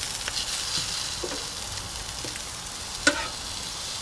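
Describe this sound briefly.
Hot dogs sizzling on a hot flat-top steel griddle.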